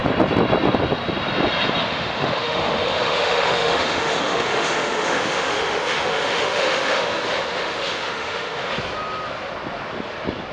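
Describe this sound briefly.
Boeing 777-300ER's two GE90-115B turbofan engines at approach power as the airliner passes low overhead on final approach.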